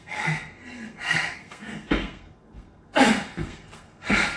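A man breathing hard during burpees, with forceful gasping breaths about once a second. Two dull thuds come about two and three and a half seconds in, as his hands and feet land on a rubber floor mat.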